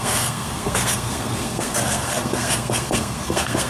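Felt-tip marker writing on paper: a few short, faint scratchy strokes with light ticks as an arrow and letters are drawn.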